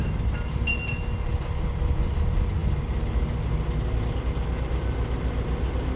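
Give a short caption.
Steady low rumble of an idling truck.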